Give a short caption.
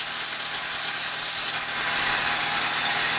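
Wood lathe running with a turning tool cutting a spinning wooden spindle: a steady hiss of the cut over the hum of the motor.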